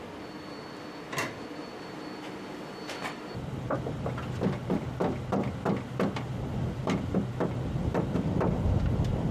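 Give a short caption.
Two sharp knocks.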